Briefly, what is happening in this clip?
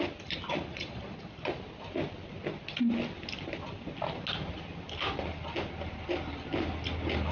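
A person eating by hand, close up: chewing and biting food, with irregular crisp crunches and mouth clicks.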